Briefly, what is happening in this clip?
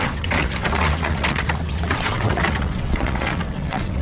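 Cast net being emptied of pilchards into a boat's livewell: many irregular sharp taps and clatter as the net's lead weights and flipping baitfish hit the fiberglass hatch and deck, over a steady low hum.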